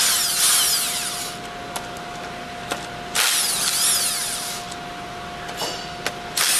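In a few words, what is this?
impact wrench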